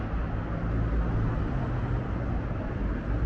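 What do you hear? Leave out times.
Steady city road traffic.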